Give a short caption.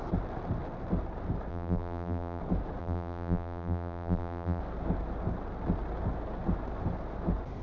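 Hurricane winds and heavy rain, the gusts buffeting the microphone in rapid, uneven low thumps.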